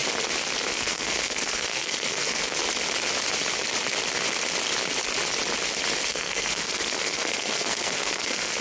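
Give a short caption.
Steady rain falling on a surface: an even hiss of countless raindrops that neither builds nor fades.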